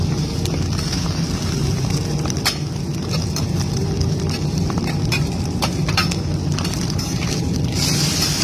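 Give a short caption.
Thick beef steaks sizzling on a teppanyaki griddle, with a few sharp pops of spitting fat.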